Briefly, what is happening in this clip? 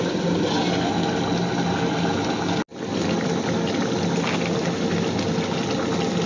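A pot of stew simmering on a gas burner, with a steady bubbling hiss.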